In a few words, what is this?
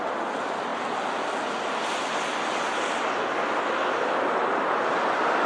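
ambient noise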